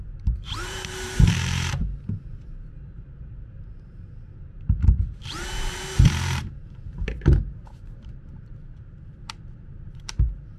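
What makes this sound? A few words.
cordless drill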